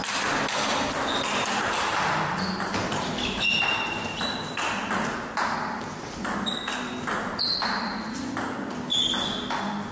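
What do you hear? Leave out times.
Table tennis rally: the plastic ball clicking off the bats and pinging on the table in a quick back-and-forth, each bounce a short, bright ping.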